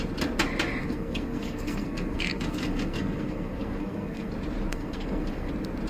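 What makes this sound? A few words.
bird cage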